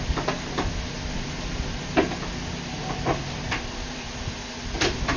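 A hard plastic item being handled against a wooden board, giving several light knocks and clicks at irregular intervals over a steady low hum.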